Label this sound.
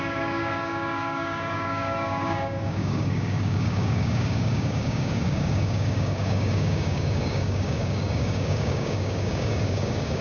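freight train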